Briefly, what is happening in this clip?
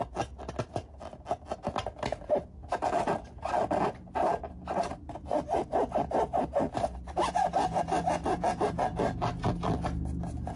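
Filled latex balloons squeezed and rubbed between the hands.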